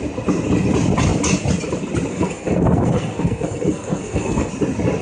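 Passenger train coach running along the track, heard from an open door: a steady rumble of wheels on rail with irregular clicks and rattles over the rail joints.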